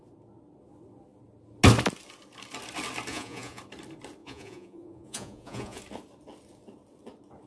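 A sharp crack about two seconds in, then crisp potato chips crackling and rustling as they are handled on a paper plate.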